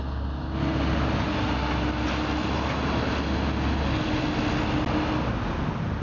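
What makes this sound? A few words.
diesel engine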